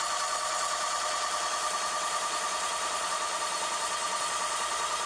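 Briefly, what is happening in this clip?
Small electric-motor-driven model boiler feed pump with a 3/8-inch stainless steel ram, running and pumping water. It makes a steady whine with a fast, even pulse.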